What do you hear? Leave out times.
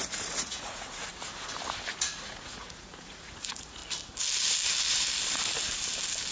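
A few light clicks and rustles.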